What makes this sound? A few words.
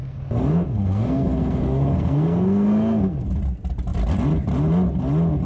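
race car engine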